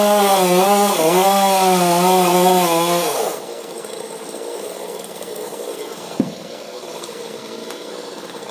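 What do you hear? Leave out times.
Two-stroke chainsaw idling.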